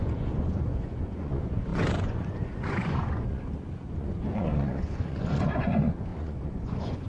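Horses neighing several times, the longest whinny a little past the middle, over a constant low rumble.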